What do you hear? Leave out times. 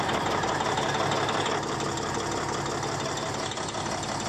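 Caterpillar C18 twin-turbo six-cylinder diesel engine of a power unit running steadily.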